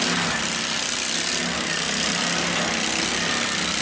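Several garden tractor engines running at once in a steady, overlapping drone, with a constant noisy wash on top.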